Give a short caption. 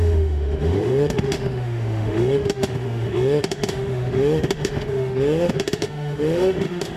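Ford Focus RS Mk3's 2.3-litre turbocharged four-cylinder, revved while standing still through a Scorpion aftermarket exhaust.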